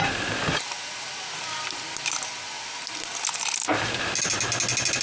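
A loose part rattling inside the sealed plastic housing of an AEMC (Chauvin Arnoux) SL261 clamp-on current probe as it is shaken: a quick run of light clicks, about a dozen a second, in the last second and a half, after a few single clicks. The rattle is the sign of a loose piece, perhaps a screw, shut inside a glued or welded part of the probe, a manufacturing defect.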